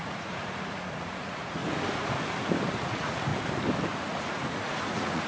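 Wind buffeting the microphone over the wash of water, with a low steady hum in the first couple of seconds that stops abruptly about two seconds in.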